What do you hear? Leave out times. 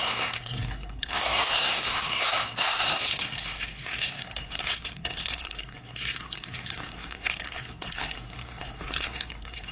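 Hands squeezing, stretching and kneading slime: a continual run of wet crackles and small pops, with slime full of plastic beads in it. After a brief gap there are several louder squelching pops in quick succession.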